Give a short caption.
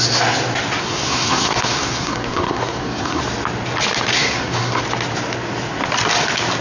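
Work-handling noise in a food factory.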